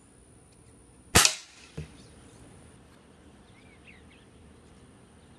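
A single sharp rifle shot, followed about half a second later by a fainter knock, with faint bird chirps afterwards.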